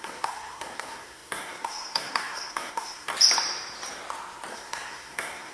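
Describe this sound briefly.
Table tennis rally.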